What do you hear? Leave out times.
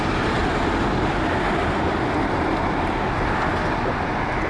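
Road traffic on a busy city avenue: cars and other vehicles passing in a continuous steady rumble.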